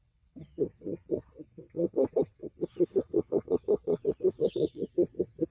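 A man imitating wild pig grunts by mouth through cupped hands. It is a rapid run of short grunts, about five a second, soft at first and louder from about one and a half seconds in.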